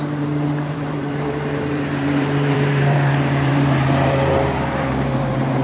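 A steady mechanical hum, with a low vehicle rumble that builds about two seconds in and fades near the end.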